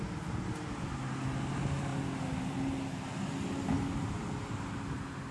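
A car driving past on the street: a low engine hum and tyre rush that swell and then ease off near the end.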